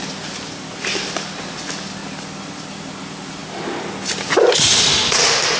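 A heavy medicine ball pushed off the chest with a sudden rush of effort about four and a half seconds in, then one sharp thud as it lands on the rubber gym mat.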